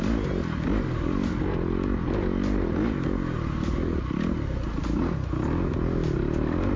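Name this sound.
dirt bike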